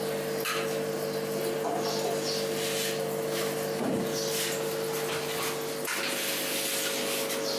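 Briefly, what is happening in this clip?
Steady hum of several fixed tones from aquarium equipment.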